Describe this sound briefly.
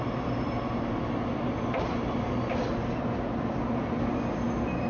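JR Kyushu 813 series electric train pulling into a station platform and drawing to a stop, over a steady background hum.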